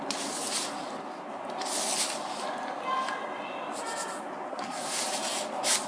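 Hands mixing flour, olive oil and water into a still-crumbly dough in a plastic bowl, with rubbing, squishing and scraping sounds in repeated bursts about every one to two seconds.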